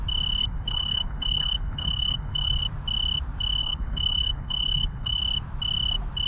approaching a single tree cricket in the grass until I could see it. Later the cricket moves away, and so did the recordist
(Sony PCM D50, DPA4060)